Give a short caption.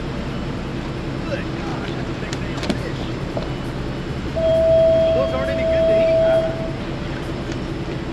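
Boat engine idling steadily, a low even hum.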